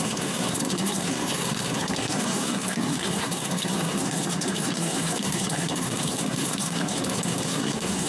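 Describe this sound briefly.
Water from an aquaponics pump's fountain jet falling back onto the tub's surface: many small, irregular drips and splashes over a steady trickle, with a steady low hum underneath.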